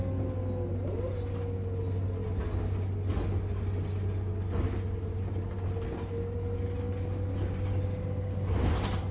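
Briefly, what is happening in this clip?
Volvo B7RLE bus with Wright Eclipse Urban body heard from inside the cabin on the move.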